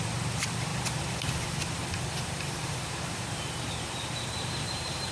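Small handling clicks and taps, two sharp ones about a second apart, as a small object is picked up and handled, over a steady low hum. A faint, thin, high steady tone comes in near the end.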